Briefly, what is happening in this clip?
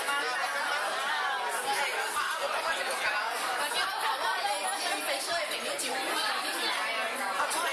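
Continuous overlapping chatter of a group of people, many voices talking at once.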